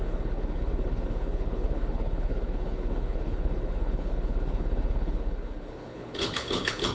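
Emerson Designer spinner-motor ceiling fan running at speed, its blades beating the air in a steady low pulsing whoosh that drops off sharply about three quarters of the way in. A quick run of about five clicks follows near the end.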